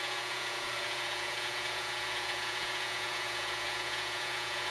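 Weiss 30LV milling machine's spindle motor and gearhead running steadily at top speed in high range: a steady whirring whine with several held tones.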